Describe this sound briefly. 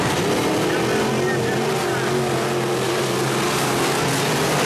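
Several dirt-track modified race cars running together around the oval, their engines making a steady, overlapping drone.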